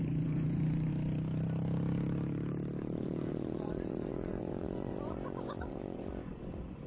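Motorcycle engine running under way, its pitch rising steadily as it gathers speed, then falling off sharply about six seconds in. Wind rumbles on the microphone throughout.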